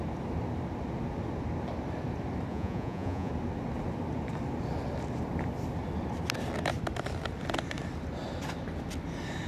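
Steady low background rumble of a gym room, with several sharp clicks and knocks about six and a half to seven and a half seconds in.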